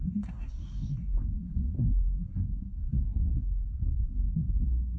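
A splash about half a second in as a largemouth bass is let go over the side of a bass boat, over a steady low rumble. A few short knocks on the deck follow.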